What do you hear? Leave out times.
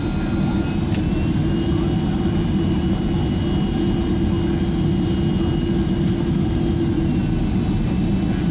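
Boeing 767-300's General Electric CF6-80 turbofan engines heard from inside the cabin on final approach: a loud, steady rumble with a high engine whine that steps up and down several times as thrust is adjusted.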